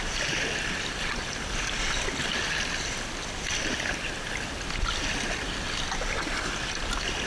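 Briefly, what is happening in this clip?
Kayak paddle strokes dipping and splashing in choppy seawater, with small waves lapping against the hull.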